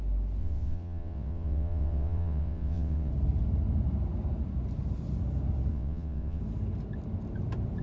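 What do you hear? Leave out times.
Low engine and road rumble heard from inside a moving car.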